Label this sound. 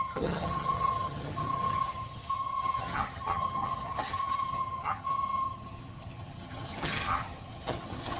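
garbage truck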